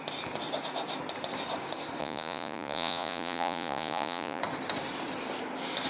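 Chalk writing on a blackboard: a busy run of scratches and sharp taps as letters are written.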